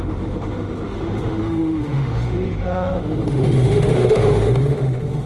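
The dragon Vermithor growling: a deep, rumbling growl that swells into a louder, breathy rush about halfway through, then settles back.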